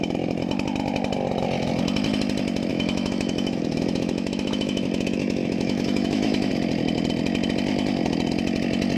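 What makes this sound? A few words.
chainsaw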